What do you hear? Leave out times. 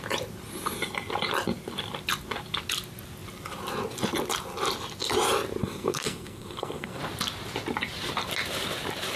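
Close-up chewing and crunching of crispy fried tortilla elephant ear bites.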